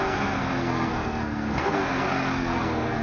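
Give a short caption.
Race car engine heard from inside the cockpit, revving up through the gears and dropping back at each shift and braking zone, lap after lap.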